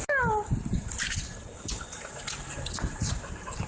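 A pit bull gives one short, falling whine about a third of a second in. Scattered light clicks and knocks follow over a low rumble.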